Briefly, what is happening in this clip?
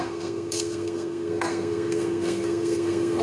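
A steady electric hum from a kitchen appliance motor.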